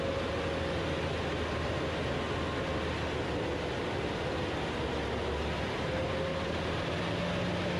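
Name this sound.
truck engine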